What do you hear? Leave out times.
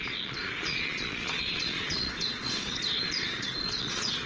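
Birds calling in runs of short, high chirps, with a few warbled phrases, over a faint steady outdoor background hiss.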